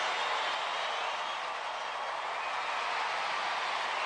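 Large arena crowd cheering and applauding in a steady roar.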